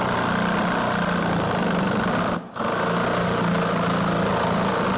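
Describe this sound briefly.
Black & Decker EVO 20 V cordless multi-tool with its jigsaw attachment, cutting a curve in wood.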